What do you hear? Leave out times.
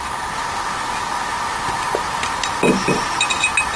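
Small screwdriver clicking and scraping on the little screws that fasten a bronze blank into a metal matrix plate: light metallic clinks and taps.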